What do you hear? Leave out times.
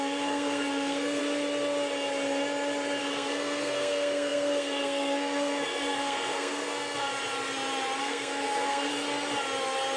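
Chef'sChoice 615 electric food slicer running, its motor-driven blade cutting thin slices from a hard-frozen block of pork.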